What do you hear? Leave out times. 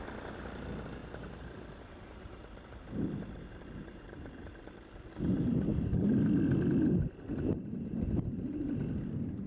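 Paramotor engine running at low throttle during the landing descent.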